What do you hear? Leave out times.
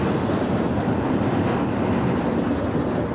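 Freight train of autorack cars passing at close range: loud, steady noise of steel wheels rolling over the rails.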